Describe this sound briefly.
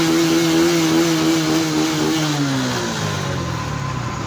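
Engines of a tractor and motorcycle convoy: one engine revs up and holds its pitch.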